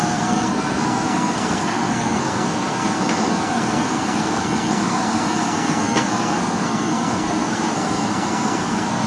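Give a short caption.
JCB backhoe loader's diesel engine running steadily under load as the backhoe digs, with a few faint clicks over it.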